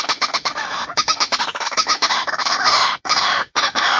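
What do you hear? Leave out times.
White-breasted waterhen calls.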